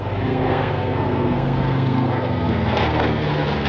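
North American B-25 Mitchell's twin Wright R-2600 radial engines running loudly as the bomber flies overhead, the engine note slowly dropping in pitch as it passes.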